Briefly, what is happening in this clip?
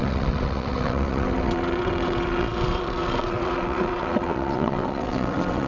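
Diesel engine of a John Deere 333G compact track loader running steadily while it carries and sets down a big red oak log.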